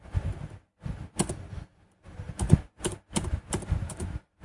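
Computer keyboard typing: irregular runs of quick keystrokes, with a brief pause about two seconds in.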